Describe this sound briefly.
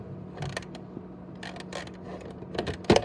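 Plastic gears of a Lionel 100th anniversary alarm train clock clicking and ratcheting while its hands are turned to set the time. The clicks come at an uneven pace over a faint steady hum.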